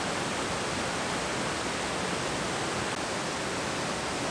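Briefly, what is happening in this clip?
Spring water pouring from a cave mouth as a small waterfall and rushing over rocks downstream.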